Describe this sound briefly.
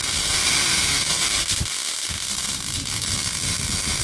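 Aluminium being MIG welded: a steady crackling hiss from the arc as the bead is run.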